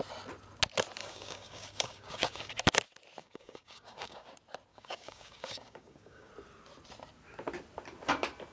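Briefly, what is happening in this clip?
Scattered knocks, clicks and rustles of handling and movement.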